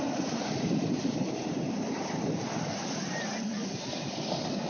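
Ocean surf breaking and washing over the shallows in a steady, even rush, with wind buffeting the microphone.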